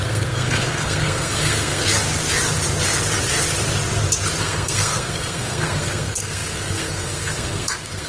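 Turmeric, tomato and green chilli masala sizzling in oil in a steel karahi as it is fried down, stirred with a metal spatula that clicks sharply against the pan four or so times in the second half.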